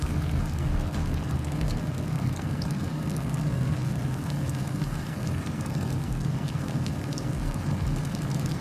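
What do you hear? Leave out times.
Breadcrumb-coated chicken pieces deep-frying in hot oil in a metal pan: a steady sizzle with fine crackling that gets busier later on, over a low steady hum.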